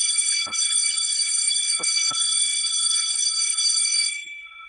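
An electric alarm bell rings loudly and steadily for about four seconds, then stops, its lower tones ringing on briefly as they fade.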